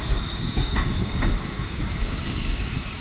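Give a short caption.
ScotRail electric multiple unit running slowly past over station pointwork: a low rumble broken by irregular sharp clicks as the wheels cross rail joints and points.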